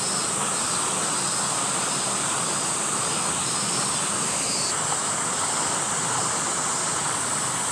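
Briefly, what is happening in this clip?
Cicadas singing in a dense summer chorus, a steady high buzzing that does not let up.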